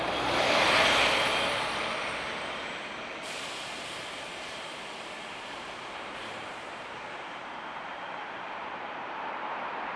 Great Northern Mall, Belfast, UK - Great Victoria Street
One of the busier streets of Belfast, surrounded by the bus station, Europa Hotel, Opera theatre, and Crown Liquor Salon reflects how life just stopped, for everyone. However, while most things are bordered and shut down there is always a local squabble at the nearby Tesco Express.
County Antrim, Northern Ireland, United Kingdom, 27 March, 13:45